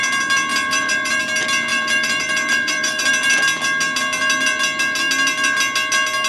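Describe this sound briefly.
Diesel locomotive air horn on an approaching train, sounding two long blasts, a short one and a final long one: the long-long-short-long grade-crossing signal. It grows louder as the train nears, and the rumble and clatter of wheels on rail builds under the last blast.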